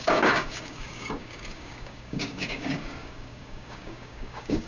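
Jumper cables and their metal clamps being handled under a car hood: a few short clacks and rubs, the loudest about half a second in.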